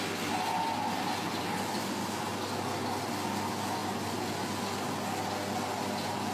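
Peanut roaster's gas burner running with a steady rushing hiss, a faint steady hum underneath.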